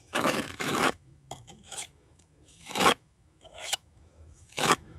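Mason's trowel scraping and pressing mortar into a wall panel in short, irregular strokes: two close together about half a second in, then single ones around three and five seconds in.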